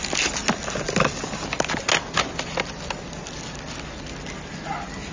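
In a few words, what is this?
leaves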